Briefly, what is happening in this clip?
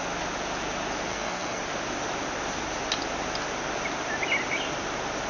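Forest ambience: a steady hiss under a continuous high insect drone.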